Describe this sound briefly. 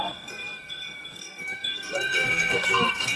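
Cowbells on walking cattle clanking irregularly, their metallic tones ringing on between strikes.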